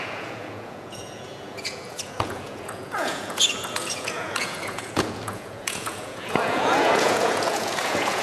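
Table tennis rally: the ball clicks sharply off bats and table, a series of separate ticks for a few seconds. About six and a half seconds in, spectators' voices rise in a burst of chatter as the point ends.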